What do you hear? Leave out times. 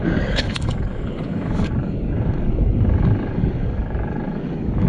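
Steady low rumble aboard a small fishing boat at sea.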